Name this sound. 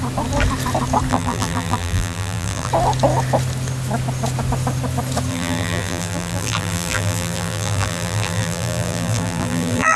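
rooster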